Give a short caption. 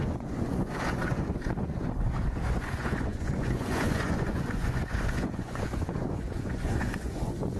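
Wind rushing over a camera microphone carried by a skier going downhill, with the hiss of skis sliding over snow; a loud, steady rush with a deep rumble.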